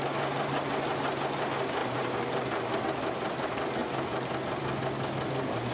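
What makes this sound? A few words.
engine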